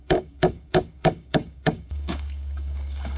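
A rapid series of sharp, evenly spaced knocks, about three a second, stopping a little over one and a half seconds in. A steady low rumble follows.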